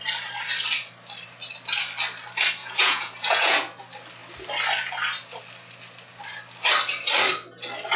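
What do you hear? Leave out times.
Glossy trading cards being handled.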